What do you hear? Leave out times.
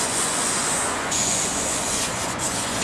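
BMX bike tyres rolling fast over concrete and paving stones, a steady rolling rush.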